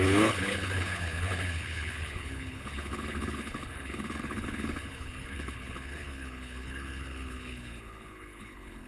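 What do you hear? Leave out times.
Off-road vehicle engine running and revving up and down repeatedly, with several sharp rises in pitch.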